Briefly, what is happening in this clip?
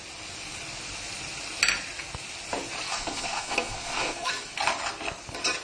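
A metal spoon stirring and scraping against a pot, with irregular clacks and scrapes, over the sizzle of onion-tomato masala frying in oil and ghee with freshly added ginger-green chili paste and ground spices.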